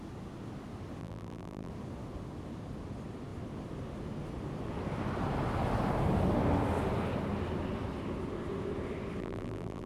Changbin Township, Taitung County - Great wind and waves
sound of the waves, Great wind and waves
Zoom H2n MS+XY
Taitung County, Changbin Township, 花東海岸公路, 9 October 2014, ~10:00